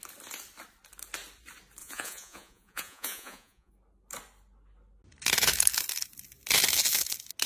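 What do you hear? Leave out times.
Hands kneading and pressing slime, a rapid run of short wet squishes and crackles.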